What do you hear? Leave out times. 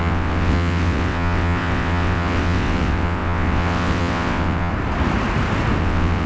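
Wind rushing over a GoPro riding on a Bixler 2 RC foam plane in flight, with the steady whine of its electric pusher motor.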